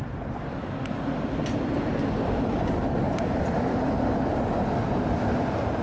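Loud, steady rumble of heavy vehicles crossing a bridge, growing slowly louder, with a few faint high squeaks.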